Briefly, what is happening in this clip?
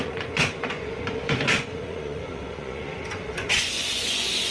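Inside the restroom of an LIRR M7 electric railcar.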